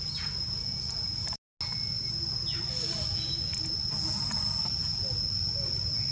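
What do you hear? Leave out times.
A steady, high-pitched insect drone over a low background rumble, with a few faint rustles.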